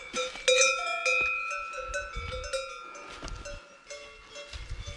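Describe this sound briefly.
Cowbells on cows in the forest clanking irregularly. Several bells of different pitch ring over one another, each strike fading out.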